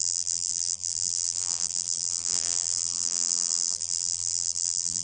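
Steady, high-pitched chorus of insects, unbroken throughout.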